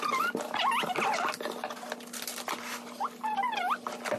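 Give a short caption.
Bubble wrap and cardboard being handled as food cans are unpacked from a box: continuous irregular crinkling, crackling and rustling, over a faint steady hum.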